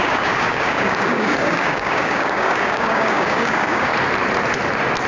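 Audience applauding: a steady round of many hands clapping, easing off near the end.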